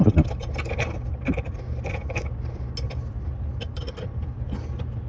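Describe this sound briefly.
Scattered light metallic clicks and clinks of a steel wrench being fitted onto and turned on a hex bar in a seized brake caliper piston, over a faint steady low hum.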